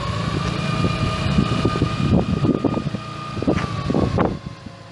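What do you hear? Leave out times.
The bucket truck's 6.7-litre straight-six turbo diesel running.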